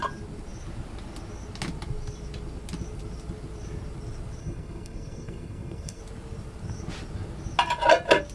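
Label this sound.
pots and pans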